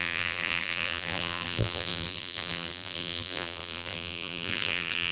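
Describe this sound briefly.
Crickets chirring steadily, with scattered light clicks and crinkling rustles of handling close by.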